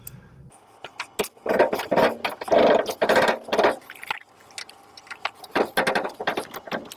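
Metal hand tool clicking and scraping against a seized leveling foot under a Whirlpool front-loader washer as it is worked to turn it: irregular clusters of sharp clicks and rattles, starting about half a second in. The foot is stuck fast, "froze".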